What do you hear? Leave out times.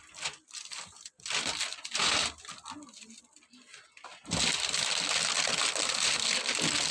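Metallic foil gift wrap crinkling and tearing as it is pulled off a box by hand.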